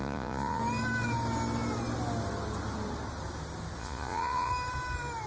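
Domestic cat yowling while squared off nose to nose with another cat: two long, drawn-out yowls, the first rising and then slowly sliding down over about three seconds, the second starting about a second later and lasting under two seconds. A low steady hum runs underneath.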